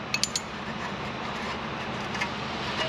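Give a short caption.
Hand tools working on a Ford Fiesta ST150's rear brake caliper carrier bolts: rapid metallic clicking and knocks.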